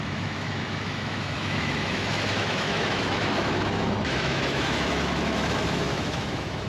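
Wind blowing across open grassland and over the microphone, a steady noise that swells from about one and a half seconds in and eases off near the end.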